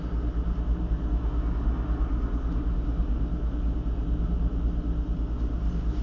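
Steady low background hum, with a single sharp click near the end as a small cross wrench is picked up off the workbench mat.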